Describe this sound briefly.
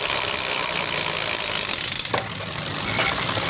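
Bicycle rear freehub (Pacific, cup-and-cone ball bearings) clicking as the rear wheel freewheels. It has been upgraded with stiffer 1.2 mm pawl springs to make its cricket-like ratchet sound louder. The clicking comes in spells.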